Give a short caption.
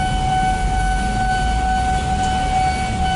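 Railway level-crossing warning alarm sounding one steady high tone without a break, over the low rumble of road traffic crossing the tracks.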